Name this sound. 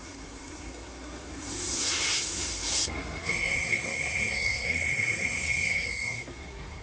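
gas hiss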